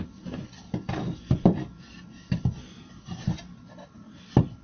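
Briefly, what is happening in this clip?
Cordless drill-driver driving screws into a concealed cabinet hinge on a melamine door.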